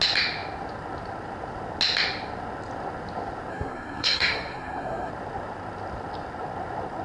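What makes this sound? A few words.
clicker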